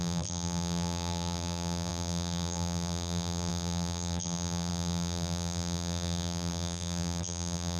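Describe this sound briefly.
Steady high chorus of crickets and other insects trilling over a faint low hum.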